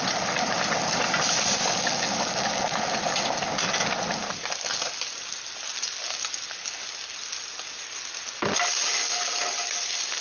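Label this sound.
cooking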